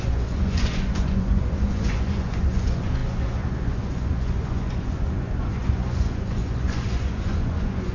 Inside The Queens Library (main branch) "Quiet Room" designated for studying and reading.
NY, USA